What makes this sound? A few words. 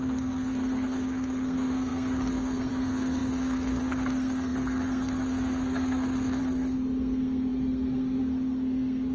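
hum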